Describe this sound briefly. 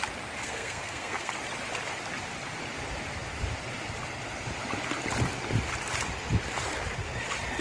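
Small waves lapping on a shallow sandy shore at low tide, with wind buffeting the microphone and scattered light clicks.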